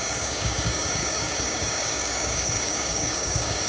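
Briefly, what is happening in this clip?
Small pen-style butane torch burning with a steady hiss, its flame held on metal to heat it for soldering.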